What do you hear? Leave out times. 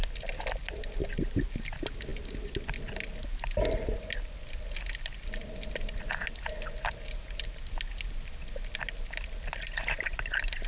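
Underwater sound from a camera submerged over a coral reef: a steady low rumble with many scattered sharp clicks and crackles throughout.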